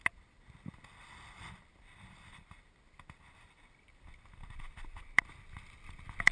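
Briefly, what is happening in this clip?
Mountain bike ridden down a rough dirt trail, heard from a camera mounted on the rider: rushing tyre and wind noise with the frame and chain rattling.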